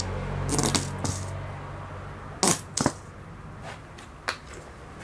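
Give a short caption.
A spoon clinking against the rim of a bowl several times as honey is scraped off it into mustard.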